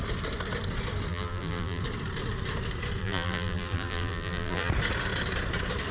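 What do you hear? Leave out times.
Outboard motor idling steadily, under a rough rushing noise of wind buffeting the microphone.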